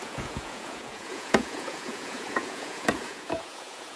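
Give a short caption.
Hand work on wood: sharp single knocks, a run of quick repeated strokes like sawing or rubbing, and stretches of steady rustling noise between them.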